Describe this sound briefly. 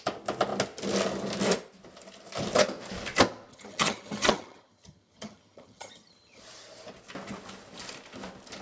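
A taped cardboard shipping box being opened by hand: scattered taps and knocks.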